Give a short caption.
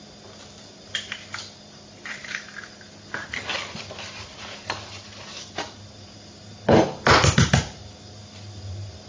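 Eggs being cracked into a bowl.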